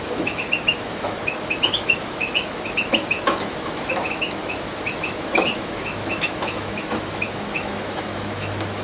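European goldfinch in a cage giving short, high chirps several times a second, with a few sharp clicks among them. The chirps stop about six and a half seconds in.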